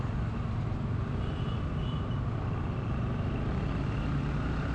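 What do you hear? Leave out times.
Yamaha motorcycle engine running steadily while riding in city traffic, with a continuous rush of wind and road noise.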